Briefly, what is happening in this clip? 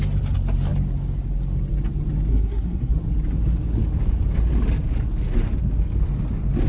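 The Nissan March's small four-cylinder engine running, heard from inside the cabin as a steady low rumble.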